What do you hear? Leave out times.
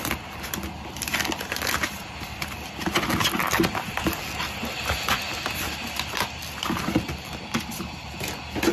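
Clear plastic binder sleeves and plastic-packaged stationery rustling and crinkling as they are handled, with a few sharp clicks and taps.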